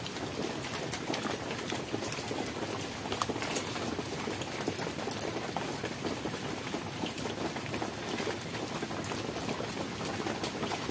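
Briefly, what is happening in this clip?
Wet hand-eating sounds: fingers squelching through watery fermented rice (pakhala) in a steel bowl, and chewing, with many small wet clicks and smacks.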